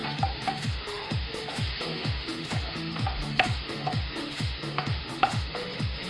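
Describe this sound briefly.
Minced garlic and onion sizzling in oil in a nonstick pan while a wooden spatula stirs and scrapes them, with scattered sharp taps of the spatula against the pan.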